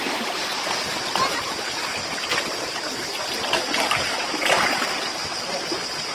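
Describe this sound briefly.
Seawater lapping and splashing against a rocky shore, with several sharper splashes.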